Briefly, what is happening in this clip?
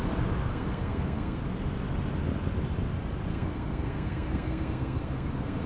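Motor vehicle engines and road traffic noise, a steady mix with engines swelling and fading as vehicles pass on the road.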